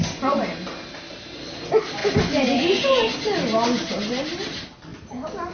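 Children's voices talking indistinctly, with a couple of short knocks early on and about two seconds in, dropping quieter near the end.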